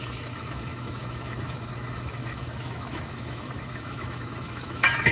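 Goat-liver sauce simmering in a pot: a steady, soft bubbling sizzle. About five seconds in come a few sharp knocks, as of a utensil against the pot.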